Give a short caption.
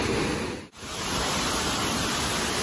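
Waterfall.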